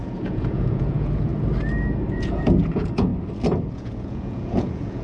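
A hand tool knocks against a burnt-out truck cab: four sharp knocks in the second half. Under them runs a steady low rumble, and a short high tone is heard about one and a half seconds in.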